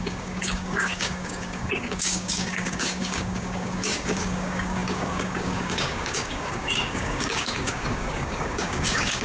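Close-up eating sounds of someone biting and chewing a braised chicken drumstick held in the hands: faint, irregular wet smacks and clicks, over a faint steady hum.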